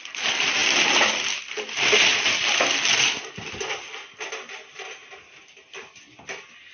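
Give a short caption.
Clear plastic packaging rustling and crinkling in swells as a pillar heater is handled out of its box and unwrapped.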